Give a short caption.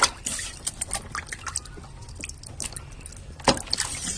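Water splashing and sloshing in a plastic tub as a bird stabs its beak and neck in after small fish, with irregular small splashes and drips and a few louder splashes.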